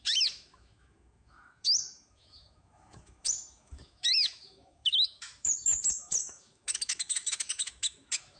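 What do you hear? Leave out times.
Olive-backed sunbird singing in a cage.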